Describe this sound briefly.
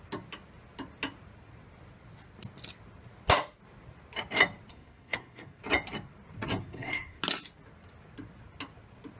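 Brake pads being tapped and pried out of a Toyota Sienna's brake caliper with a hand tool: irregular sharp metallic clicks and clinks, some ringing briefly, with short quiet gaps between.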